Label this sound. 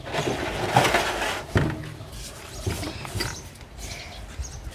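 grunts, mortar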